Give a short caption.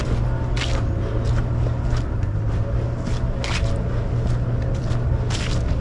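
Footsteps of a person walking along a trail, irregular steps over a steady low rumble.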